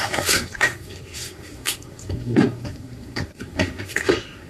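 A powder compact being taken out of its cardboard box and handled: about six scattered clicks and taps with soft rustling between.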